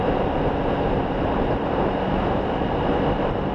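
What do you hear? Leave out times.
Honda ST1300 motorcycle's V4 engine running steadily at cruising speed under a constant rush of wind and road noise, with a steady high whine running through it.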